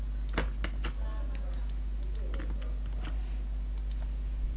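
Scattered faint clicks of a computer mouse and keyboard as a line of code is selected, copied and pasted, over a steady low electrical hum.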